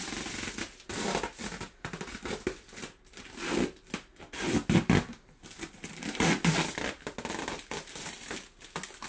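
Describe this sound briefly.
Clear protective plastic film being peeled off a stainless-steel fridge door, crackling and tearing in irregular spurts as it pulls away from the metal, with several louder rips.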